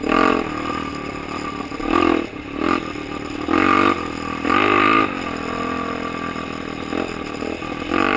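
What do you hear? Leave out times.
Honda XL 125 R enduro motorcycle's single-cylinder four-stroke engine running off-road.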